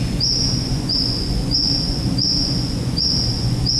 Charleroi, Belgique - Common Redstart
Into the 'AGC Roux' abandoned factory, an angry Common Redstart, longly shouting on different places of a wide hall.
Charleroi, Belgium, 5 August 2018